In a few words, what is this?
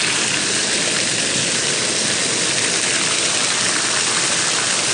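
fountain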